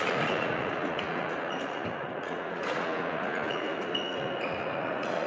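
Badminton rally on a wooden sports-hall floor: a string of sharp racket hits on the shuttlecock and short high squeaks of court shoes, over the steady hubbub of a busy hall.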